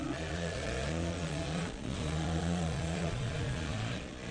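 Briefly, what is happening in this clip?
Dirt bike engine being ridden hard off-road, its pitch rising and falling again and again as the rider works the throttle and shifts through the gears.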